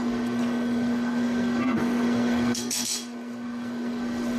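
A metal spoon clatters down onto a ceramic plate about three seconds in, a short cluster of clinks. Underneath, a microwave oven hums steadily as it runs.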